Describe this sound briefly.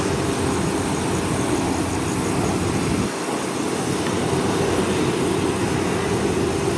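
Airbus A330-900neo's Rolls-Royce Trent 7000 turbofans at taxi power as the airliner rolls past: a steady jet rumble with a held mid-pitched whine.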